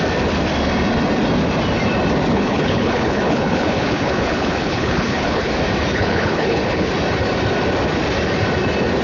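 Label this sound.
freight train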